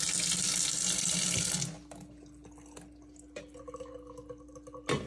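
Water pouring into a stainless steel pot of brining chicken for about two seconds, then a faint steady hum. Near the end, two sharp clanks as the metal lid is set on the pot.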